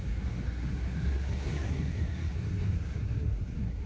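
Car cabin noise while driving: a steady low rumble of engine and tyres on a wet road.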